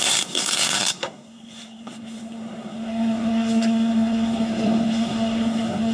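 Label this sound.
MIG welder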